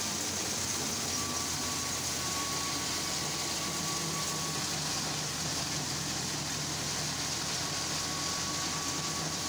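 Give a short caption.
Tractor-driven wheat thresher running steadily as wheat sheaves are fed in: a loud, unbroken mechanical din with the tractor's engine beneath it and a thin steady whine.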